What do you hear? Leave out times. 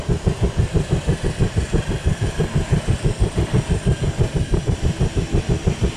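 Battery-powered Plarail toy train running on plastic track.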